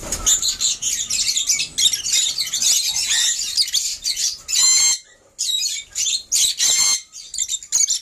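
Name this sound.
lovebird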